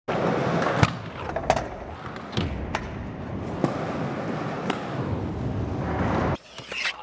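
Hard urethane wheels of a freestyle scooter rolling and grinding on concrete, with several sharp clacks as the deck and wheels strike the ledge and the ground. It starts after a brief silence and changes abruptly near the end.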